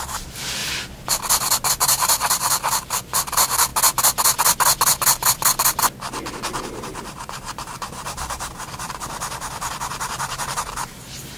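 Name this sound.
pencil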